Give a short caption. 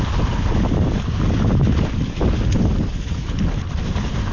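Titanium hardtail mountain bike descending dirt singletrack: tyres rolling over dirt and fallen leaves, the bike rattling and knocking over bumps, with wind buffeting the microphone.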